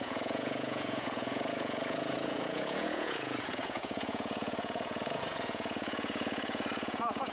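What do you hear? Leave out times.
Enduro dirt bike engine running as the bike is ridden, at a mostly steady pitch and level.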